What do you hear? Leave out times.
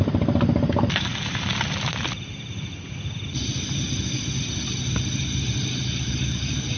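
Outdoor ambience of steady insect calls over a low rumble, made of several short clips joined by hard cuts.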